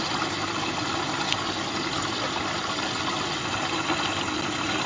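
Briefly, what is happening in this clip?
Turtle aquarium's water and equipment running faintly, a steady low trickle and hum.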